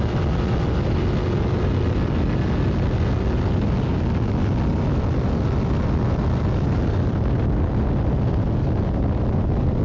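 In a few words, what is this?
race truck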